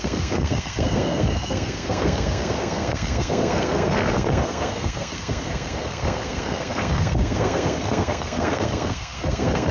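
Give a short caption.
Handheld power tool running as it cuts into a bull's horn.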